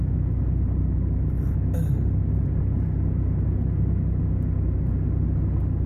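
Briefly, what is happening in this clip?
Steady low rumble heard inside the cabin of a 2001 Saab 9-5 Aero, the car's engine and tyres running on the road during a mountain descent.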